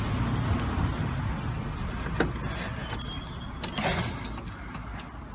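A low background rumble that slowly fades, with a few light clicks as wiring and cable ties are handled.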